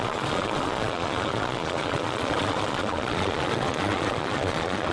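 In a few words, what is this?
stream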